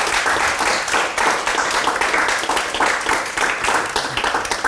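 A small audience applauding, many hands clapping in a dense, even patter.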